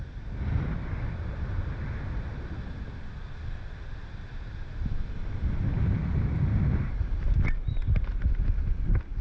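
Wind buffeting the GoPro's microphone in gusts as a bungee jumper falls and rebounds on the cord. A few sharp clicks come about two-thirds of the way in.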